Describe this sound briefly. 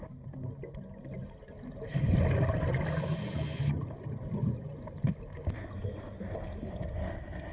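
Scuba diver breathing through a regulator underwater.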